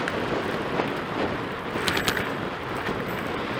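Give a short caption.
Steady wind rumble on an action camera's microphone mixed with tyre noise from a bicycle rolling along a paved bike path, with a few short knocks from bumps.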